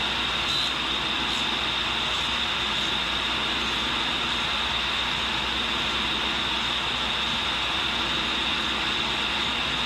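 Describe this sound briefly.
A 1942 Cincinnati tool and cutter grinder running, its wheel grinding the point of a carbide drill. It makes a steady whir with a high hiss throughout.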